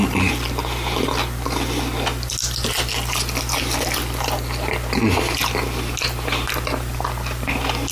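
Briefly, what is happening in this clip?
Close-up chewing and crunching of fried, sauce-covered fries and battered shrimp: many sharp crunches and wet mouth sounds.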